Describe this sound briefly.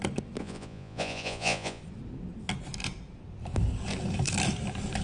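Metal meat grinder crushing a chocolate bar.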